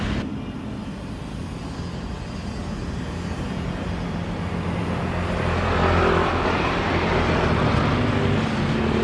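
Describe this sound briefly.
Jet airliner engines running on and over a runway during landings. A Boeing 737-800 rolls out on the runway.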